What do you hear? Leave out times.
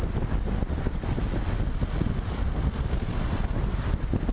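Steady wind noise rushing over the camera on a Multiplex Cularis electric model glider in flight.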